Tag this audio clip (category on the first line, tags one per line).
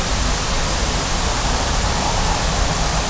Soundscapes > Nature
soundscape
alice-holt-forest
natural-soundscape
meadow
raspberry-pi
field-recording
nature
phenological-recording